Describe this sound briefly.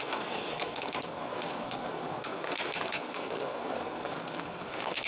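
Ratchet head of a torque wrench clicking in short runs of quick clicks as crankcase bolts are tightened.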